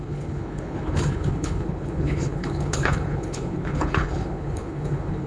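Knife cutting into jackfruit seeds and their tough outer husk being peeled off by hand: a few short clicks and scrapes spaced out over a steady low hum.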